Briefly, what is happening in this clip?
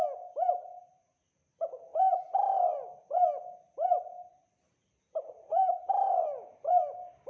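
Spotted dove cooing: one short coo.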